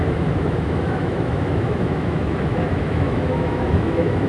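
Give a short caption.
Steady running noise inside a Manila MRT-3 train car on the elevated line, a low even rumble with faint whining tones on top.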